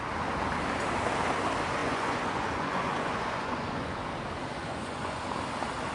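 Road traffic: a passing vehicle's tyre and road noise, swelling about half a second in and then slowly fading.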